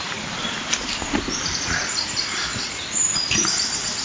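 Birds singing rapid, high-pitched repeated notes over the even rush of a stream, with a few footsteps or knocks on a forest path.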